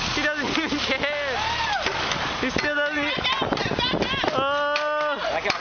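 Young people whooping and calling out with long drawn-out shouts, over the repeated knocks of a FlyBar pogo stick bouncing on pavement.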